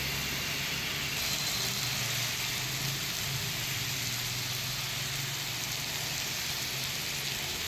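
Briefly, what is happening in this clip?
Steady rain and road traffic on a wet road: the hiss of rain and tyres on wet tarmac, with car engines running.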